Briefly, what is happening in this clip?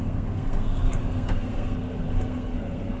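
Hydraulic excavator's diesel engine running steadily, heard from inside the cab, while the arm and bucket dig soil.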